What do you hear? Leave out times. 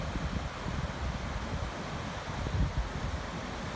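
Whitewater rapids of a rocky river rushing over boulders and small cascades: a steady, full rushing hiss of water.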